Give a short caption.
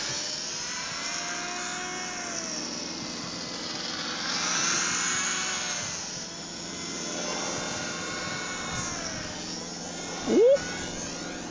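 Small electric motor and propeller of a JJRC W01-J3 Cub foam RC plane whining in flight, its pitch bending up and down and swelling louder on each pass.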